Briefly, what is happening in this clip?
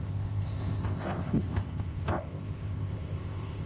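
Komatsu PC210 crawler excavator's diesel engine running steadily with a low hum while the machine swings and works soil. Scattered clanks and knocks are heard.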